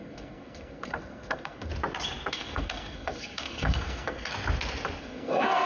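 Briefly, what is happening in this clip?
Table tennis rally.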